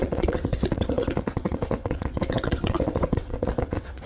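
Fingertips tapping rapidly on the card cover of a paperback manga volume, about a dozen quick, even taps a second with a hollow ring to them.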